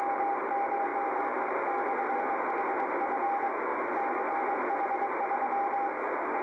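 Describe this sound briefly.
Morse code (CW) marker from the KSM maritime coast station on 16914 kHz, received on an Icom IC-R8500 shortwave receiver: a single steady tone keyed on and off in dots and dashes over loud band hiss.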